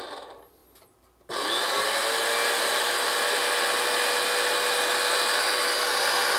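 Solis Scala Plus electric burr coffee grinder motor running with an empty hopper. It winds down and stops about half a second in, then starts again abruptly a second later and runs steadily with a steady hum.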